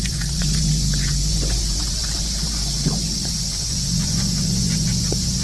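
Steady high buzzing of a cicada chorus, with scattered small clicks and rustles as a dog noses through leafy plants on dirt, and one sharper tick about two and a half seconds in.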